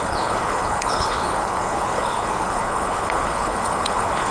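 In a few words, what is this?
ambience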